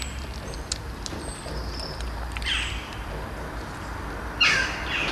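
Birds calling: three short falling calls about two to three seconds apart, the last and loudest near the end, with thin high chirps in between.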